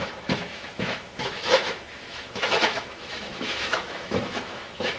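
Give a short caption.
Irregular scuffing and scraping of shoes and clothing on sandstone as people climb and squeeze through a narrow rock crevice.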